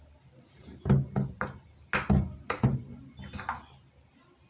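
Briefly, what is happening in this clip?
A hand beating sticky puff puff batter in a glass mixing bowl.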